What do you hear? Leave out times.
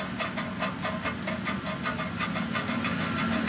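An engine idling steadily.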